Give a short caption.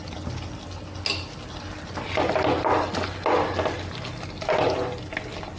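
A spatula stirring chicken pieces in a thick sauce in a nonstick frying pan, mixing in sugar just sprinkled over.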